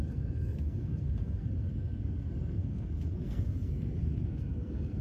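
Cabin noise of an Airbus A321-231 on final approach: a steady low rumble of its IAE V2500 engines and the airflow, with a faint steady whine above it.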